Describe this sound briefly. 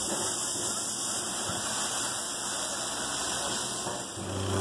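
3/4-inch crushed stone pouring down a truck chute with a steady rushing hiss.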